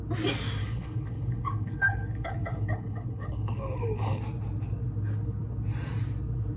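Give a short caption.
Women laughing and giggling in short, breathy bursts.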